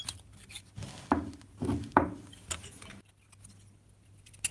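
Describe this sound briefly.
Knife blade prying and scraping the nickel tabs off 18650 lithium-ion cells in a Makita BL1830 battery pack, with irregular metallic clicks, clinks and scrapes.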